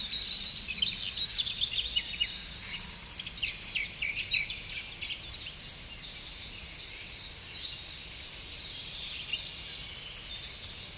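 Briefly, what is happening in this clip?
Several small songbirds singing at once, a dense chorus of overlapping chirps and quick high trills.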